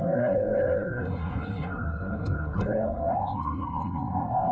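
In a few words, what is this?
siren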